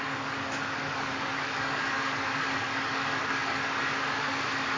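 Steady whir of equipment cooling fans with a constant low hum, with one faint click about a second in.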